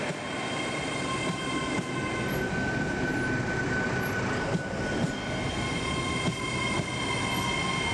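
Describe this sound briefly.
Great Western Railway Hitachi Intercity Express Train passing close by at speed, running on its underfloor diesel engines.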